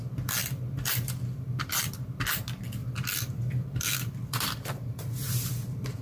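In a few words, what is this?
tape runner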